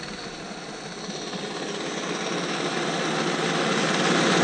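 Engine of a motorized snow tow (motor-dog) running, growing steadily louder.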